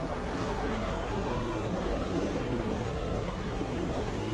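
Wind rushing over a parachutist's helmet-camera microphone during the descent under canopy: a steady, loud buffeting roar.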